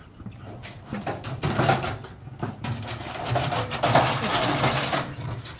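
Galvanized metal trash can clattering and scraping on its side as a bulldog scrambles into it, its claws scrabbling on the metal. A jumble of knocks and rattles that builds about a second in and stays loud most of the way, then cuts off suddenly.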